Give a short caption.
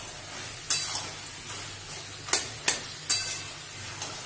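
Flat steel spatula scraping and knocking against a metal wok as a spinach-and-potato dish is stir-fried.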